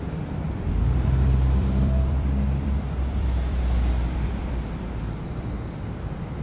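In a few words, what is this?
traffic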